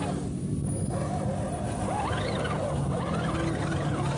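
A 1/10-scale RGT RC crawler's small electric motor and gears whining as it churns through loose sand, the pitch rising and falling a few times with the throttle.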